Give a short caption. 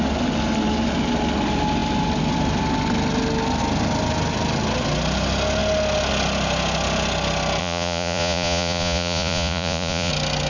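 Engine of an amphibious aluminium boat running steadily as it drives on its wheels out of the shallows and over a gravel beach.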